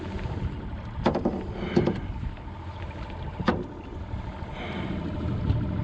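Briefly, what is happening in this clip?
Boat motor idling with a steady low hum under repeated knocks and clatters against the aluminium boat as a wire catfish net is hauled up by its rope.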